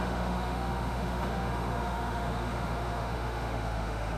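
Diesel engine of a Grove RT530E rough-terrain crane running steadily at an even speed, with a deep, constant hum.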